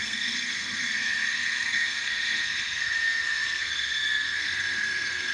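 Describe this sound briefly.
Model railway shunting tractor (RhB number 114) running slowly, its small electric motor a faint whine that wavers gently in pitch over a steady hiss.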